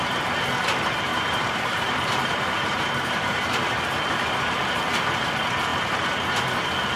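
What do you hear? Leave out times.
Eclipse spindle frame running: rows of spindles and drive drums give a steady whirring hum with several constant high tones.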